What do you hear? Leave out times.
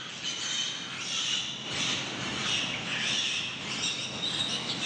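Young piglets squealing and squeaking in a continuous, overlapping chorus as they jostle at a nursing sow's teats.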